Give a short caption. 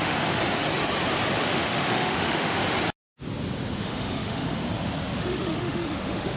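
Waterfall and river water rushing, a loud, steady, even roar.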